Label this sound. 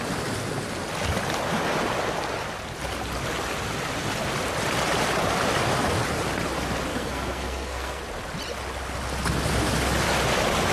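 ocean surf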